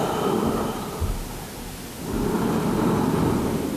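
A woman breathing slowly and audibly in a yoga stretch: two long, smooth breaths, the second starting about two seconds in, picked up close by a microphone worn on her body.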